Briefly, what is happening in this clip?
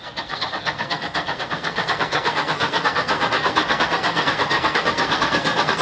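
Steam locomotive hauling a train of hopper wagons as it approaches, its exhaust beating in a fast, even rhythm.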